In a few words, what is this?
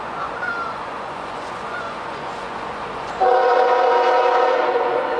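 train horn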